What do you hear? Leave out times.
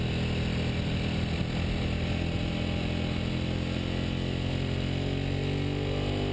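Ducati superbike's V-twin engine running under way, heard from low on the front of the bike with wind rush.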